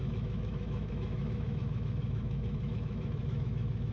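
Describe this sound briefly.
Twin-turbo big-block Chevy V8 idling steadily, heard from inside the truck's cab, with no revving.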